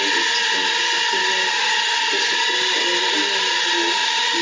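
Inductrix FPV micro quadcopter's four motors and ducted propellers whining steadily as it hovers, a high, even whine of several tones.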